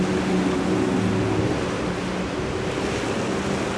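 Surf and wind noise on the microphone, with the low steady drone of a boat's triple Yamaha 300 outboard engines that fades out a little over two seconds in.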